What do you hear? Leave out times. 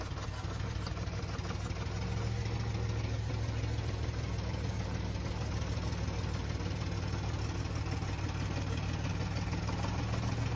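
Secondhand inline six-cylinder diesel engine being test-run.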